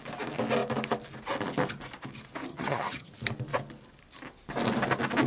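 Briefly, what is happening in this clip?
Hands handling an inflated latex balloon, with irregular bursts of rubber rubbing against fingers and plastic as the balloon's knotted neck is worked into the cup of a balloon stick.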